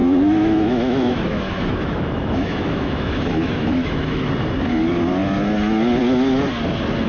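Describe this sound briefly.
Off-road racing motorcycle engine revving up and down repeatedly as the bike is ridden hard through a trail section.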